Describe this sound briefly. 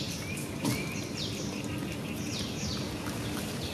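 Outdoor ambience.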